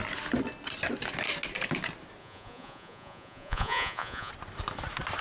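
Hands handling a glossy ceramic coffee mug with a metal knuckle-duster handle: a run of light clicks, taps and rustles. There is a pause of about a second and a half midway, then more taps as the mug is set upright.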